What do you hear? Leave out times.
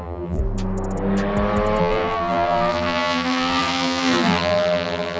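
Car engine accelerating hard.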